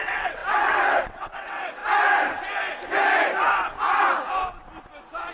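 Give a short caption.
A team of teenage footballers in a huddle shouting a chant together.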